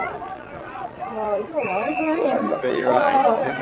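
Crowd chatter: several people talking over one another, no single voice clear, getting louder about halfway through.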